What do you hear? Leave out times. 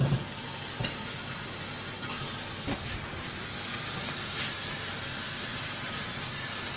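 Hot water trickling steadily from a kettle into a pour-over coffee dripper.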